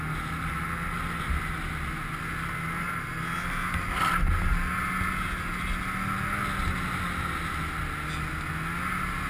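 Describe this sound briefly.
Polaris snowmobile engine running under way with the rush of wind and track noise on the helmet camera; its pitch rises and falls with the throttle in the later part.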